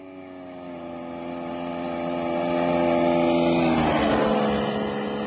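Bajaj Pulsar NS200 single-cylinder engine at full throttle in a high-speed fly-by: the engine note holds steady and grows louder as the bike approaches, drops in pitch as it passes about four seconds in, then fades as it rides away.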